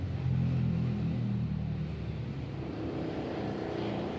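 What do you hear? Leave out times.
Motor vehicle noise: a steady low rumble that swells and fades several times as vehicles go by.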